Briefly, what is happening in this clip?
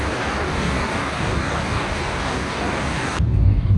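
A steady hiss of rain and water.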